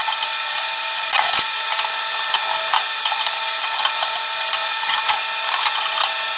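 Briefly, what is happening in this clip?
Scattered light clicks and knocks of wooden trim pieces being handled and fitted.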